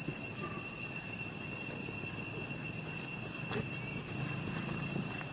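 Steady, high-pitched drone of insects, several unchanging shrill tones sounding together, with a few faint ticks about half a second in and again about three and a half seconds in.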